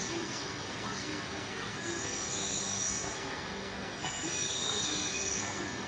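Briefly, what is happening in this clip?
Coupled Tohoku Shinkansen train, an E3-series Tsubasa leading an E2-series Yamabiko, rolling slowly into the platform as it brakes to a stop.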